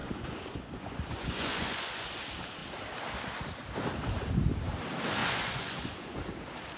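Lake Michigan waves washing and breaking, swelling twice, with wind buffeting the microphone.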